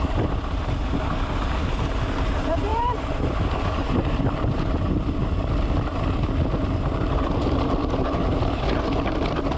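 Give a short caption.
Mountain bike riding fast on a gravel road, heard from a handlebar camera: a steady, loud rumble of wind buffeting the microphone mixed with the tyres rolling over gravel.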